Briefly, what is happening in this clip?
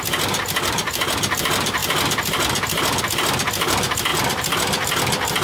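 Automated LED bulb assembly machine running, with a rapid, even mechanical clatter of clicks that keeps a steady pace.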